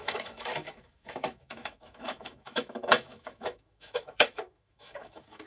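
Irregular run of sharp clicks and light clatter as the push-button automotive hood pins holding an RC rock crawler's plastic body are pressed and released, with the body being handled and lifted off the chassis; the loudest click comes about two and a half seconds in.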